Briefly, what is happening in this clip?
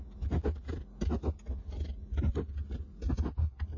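Glass canning jars with metal lids and bands, and a plastic band-tightening tool, being handled on a hard countertop: irregular knocks, clinks and scrapes with low handling thumps.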